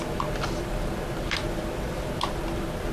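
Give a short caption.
About twenty irregular, scattered clicks of a computer mouse's buttons and keyboard keys, over a steady low hum.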